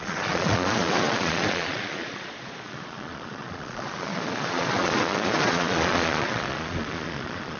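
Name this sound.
ocean waves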